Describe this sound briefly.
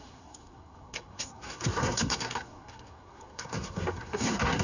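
Handling noise close to the microphone.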